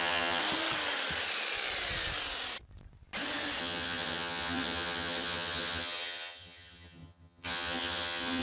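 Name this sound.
power tool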